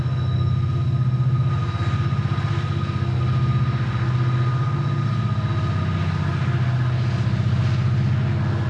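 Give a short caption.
Montana Rail Link diesel locomotives working a freight train of grain hopper cars: a steady low engine drone over the rumble and rattle of wheels on rail.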